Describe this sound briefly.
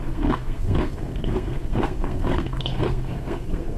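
Close-miked crunching and chewing of a chocolate-dipped pretzel rod: repeated crisp crunches as it is bitten and chewed, over a faint steady hum.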